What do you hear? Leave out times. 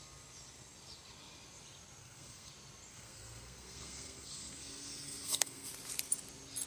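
Outdoor ambience: a steady low rumble with faint, scattered bird or insect chirps.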